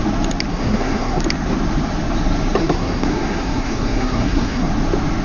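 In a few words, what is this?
background noise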